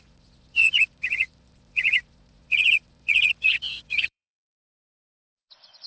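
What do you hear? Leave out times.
Canary singing in loud bursts of rapid trills.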